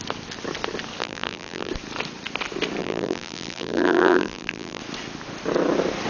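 Cat purring close up, in rough swells of about half a second that rise and fall with its breaths, the loudest about halfway through, with scattered light clicks.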